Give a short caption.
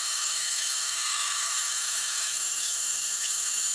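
Nichols milling machine running, its spinning cutter taking a light facing pass across a steel table-nut half: a steady high whine with one clear tone and a hiss from the cut.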